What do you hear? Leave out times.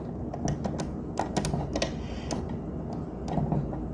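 Lego bricks being handled and pressed onto a model, a scatter of small irregular plastic clicks and taps.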